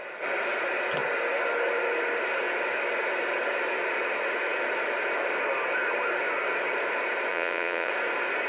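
CB radio receiver on channel 28 (27.285 MHz, AM) putting out steady static hiss through its speaker. The hiss comes in abruptly about half a second in and holds evenly, with a faint tone in the first two seconds.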